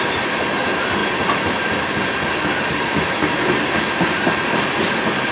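Loaded tank cars of a freight oil train rolling past on the rails, a steady noise of wheels on track with a faint high tone held throughout.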